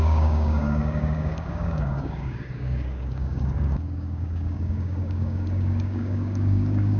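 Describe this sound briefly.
Ferrari sports-car engines pulling away and accelerating hard, the revs climbing in several runs and dropping back at each upshift.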